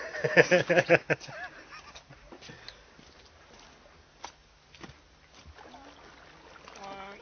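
A man laughing heartily for about a second and a half, then quiet outdoor sound with a few faint clicks. A brief voice-like sound comes near the end.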